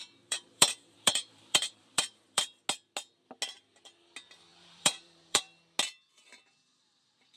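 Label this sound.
hammer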